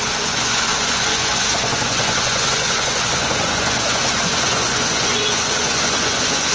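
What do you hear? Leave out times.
Fiat 140-90 tractor's diesel engine running under load, driving a Pezzolato PTH 500 wood chipper through the PTO as the chipper chews eucalyptus branches.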